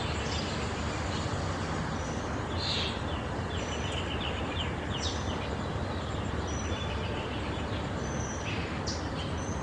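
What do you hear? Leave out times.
Wind through leafy trees, a steady rustling hiss, with small birds chirping again and again in the background.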